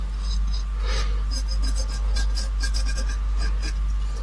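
Fingertip rubbing wax over a rough, gritty gesso-textured glass vase: faint, irregular scratchy strokes over a low steady hum.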